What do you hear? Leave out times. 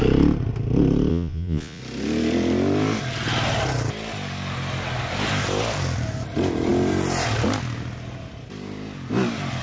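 300 cc enduro dirt bikes ridden along a rocky single-track, the engines revving up and down several times as the bikes come by, with clatter and scraping from tyres over rocks and dirt.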